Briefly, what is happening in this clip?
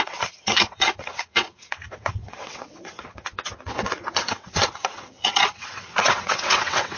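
A Nerf Alpha Strike Stinger SD-1 four-pack box of card and plastic being cut open with scissors and pulled apart. Rustling, scraping and a string of sharp clicks and knocks come as the plastic blasters are freed and set down on a wooden table.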